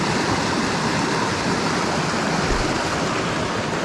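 A small, shallow mountain stream running over rocks: a steady rush of flowing water.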